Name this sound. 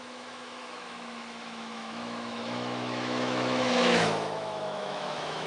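motor scooter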